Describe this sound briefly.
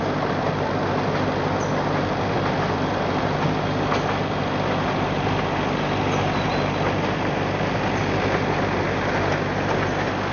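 Small narrow-gauge diesel locomotive running.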